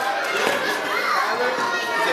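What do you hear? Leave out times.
Many young children talking and calling out over one another in a large gymnasium hall.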